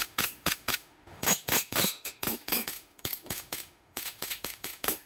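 Stark Arms Glock 19 gas blowback airsoft pistol firing a fast, uneven string of about twenty semi-automatic shots, each a sharp crack with the slide snapping back, running on propane.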